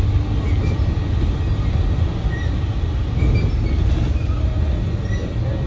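Steady low rumble of a moving vehicle, with a few faint short high chirps over it.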